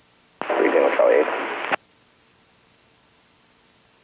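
A short aviation radio transmission over the headset: a click, then just over a second of brief radio speech, about half a second in. The rest is a low, steady background hiss.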